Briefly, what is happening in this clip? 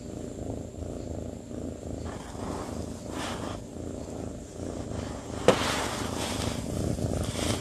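Soft, steady purring of a ginger tabby kitten.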